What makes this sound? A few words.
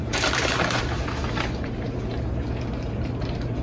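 plastic bag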